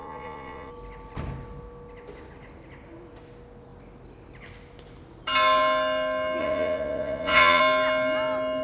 Sound effects > Other mechanisms, engines, machines
Subject : Recording a bell of the "Tour De L'horlogue" in rivesaltes Date YMD : 2025 04 02 Location : Rivesaltes 66600 Pyrénées-Orientales, Occitanie, France. Hardware : Zoom H2N MS RAW mode. Weather : Grey Sky, Little to no wind. Processing : Trimmed and Normalized in Audacity.